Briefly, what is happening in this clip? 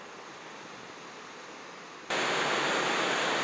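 Rushing water churned up beside a departing ferry, with wind on the microphone.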